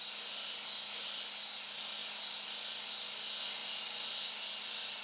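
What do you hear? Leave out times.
Work Sharp Ken Onion belt sharpener running with a steady motor hum while its abrasive belt grinds against a machete's edge, deliberately dulling the section of blade nearest the handle.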